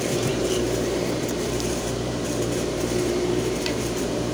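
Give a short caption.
Industrial straight-stitch sewing machine running as it stitches a zipper into a pair of trousers, with a steady motor hum and a few light clicks from the mechanism.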